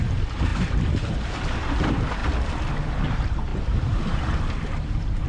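Wind buffeting the microphone on a boat at sea, with the rumble of the boat and waves washing.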